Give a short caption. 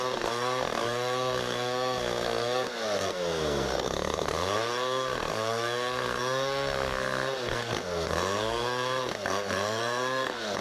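MS070 two-stroke chainsaw crosscutting a felled log at full throttle.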